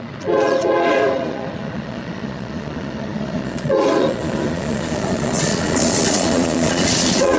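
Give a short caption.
Locomotive horn sounding several separate blasts as a train approaches.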